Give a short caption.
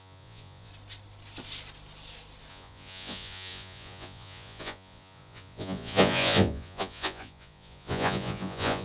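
Hurried handling sounds of someone dressing and rummaging.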